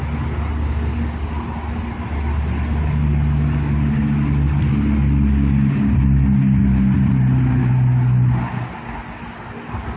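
An engine running steadily with a low hum. It grows louder about two and a half seconds in and stops abruptly near the end.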